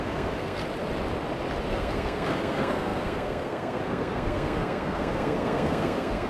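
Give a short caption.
Wind buffeting the microphone over shallow water lapping, a steady rushing noise.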